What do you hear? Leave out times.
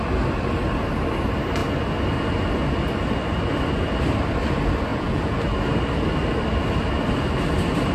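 New York City Subway train running along elevated track, heard from inside the lead car: a steady low rumble of wheels on rail.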